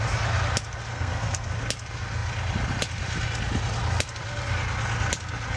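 Single shots of blank small-arms fire, about seven cracks at uneven intervals, over a steady low rumble.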